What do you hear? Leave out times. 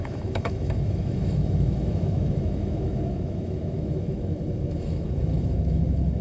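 Yamaha R1 inline-four engine idling with a steady low rumble.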